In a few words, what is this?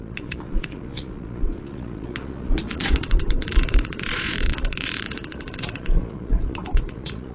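fishing reel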